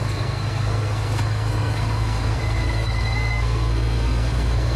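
Steady low rumble of a moving bus, engine and road noise heard from inside, with a faint high tone for about a second midway.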